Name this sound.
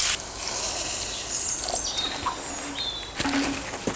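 bucket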